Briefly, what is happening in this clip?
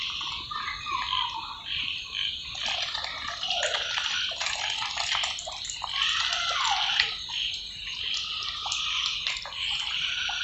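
Domestic ducks dabbling in a shallow muddy pool: soft, continual small splashes and wet clicking as they sift the water with their bills.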